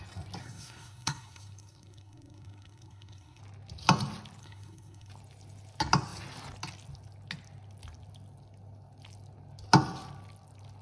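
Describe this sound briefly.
Metal pasta server stirring spaghetti and tomato sauce in a stainless steel pan, knocking and scraping against the pan in a handful of sharp clanks.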